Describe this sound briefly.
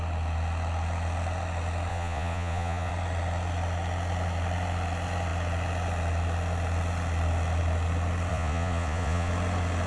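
Fendt 936 Vario tractor's six-cylinder diesel engine running steadily under load as it pulls a four-furrow plough through the soil. It grows steadily louder as the tractor draws near.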